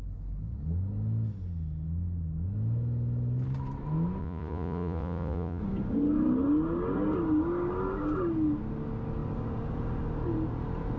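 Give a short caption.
Ford Explorer Sport's twin-turbo EcoBoost V6 pulling hard under full throttle, heard from inside the cabin: the engine note climbs in pitch through several upshifts.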